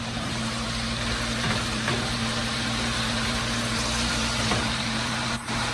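Diced potatoes frying in bacon grease in a skillet, a steady sizzle, as they are stirred with a spoon.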